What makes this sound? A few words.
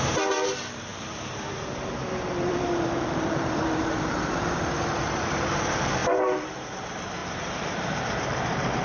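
truck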